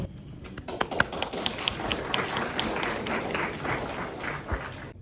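Audience applauding, many hands clapping together, for about five seconds; it stops suddenly near the end.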